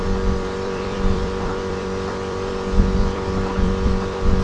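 Steady electrical mains hum, with dull low bumps and faint rubbing in the second half as a rope is twisted by hand.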